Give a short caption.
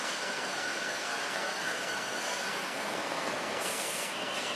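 Biesse Skipper 100 CNC panel boring machine running amid factory noise: a steady mechanical rush with scattered clicks and knocks.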